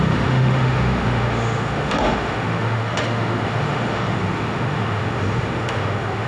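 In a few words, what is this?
mug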